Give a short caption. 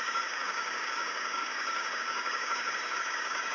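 Homemade wooden electric spinning wheel running steadily while spinning sheep's wool into yarn: the motor, flyer and bobbin make a constant whir with a steady high whine.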